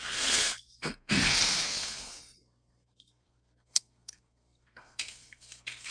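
A person breathes twice close to the microphone, each breath a second or so of breathy hiss. About three and a half seconds in comes a single sharp click, then a softer one just after.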